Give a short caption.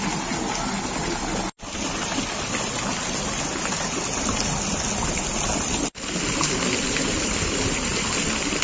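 Fountain water splashing and running steadily, a continuous rushing hiss broken by six brief dropouts.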